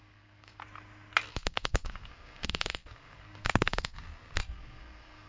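Torque-adjustment collar of an INGCO 20V brushless impact drill being turned by hand, clicking through its detent settings in several quick runs of sharp clicks, starting about one and a half seconds in.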